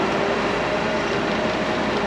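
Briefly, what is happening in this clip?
Propane forklift running close by, its engine pitch rising and falling as it carries and lifts a crate.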